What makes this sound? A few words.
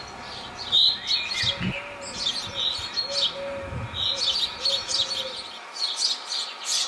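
songbird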